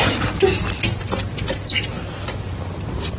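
A small songbird chirping faintly: a few short, high chirps, with two close together about a second in.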